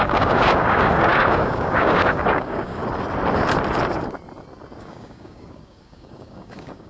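Wind buffeting the microphone in heavy gusts, which drops away suddenly about four seconds in, leaving a much quieter rush.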